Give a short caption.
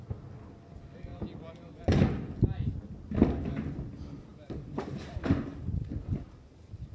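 Repeated short shouted calls.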